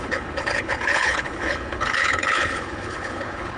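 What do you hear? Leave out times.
Steel rule scraping lightly on flattened sheet steel.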